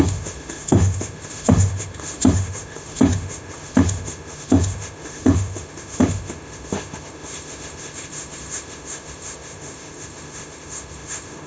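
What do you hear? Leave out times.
Hands working bread dough into balls on a flour-dusted surface.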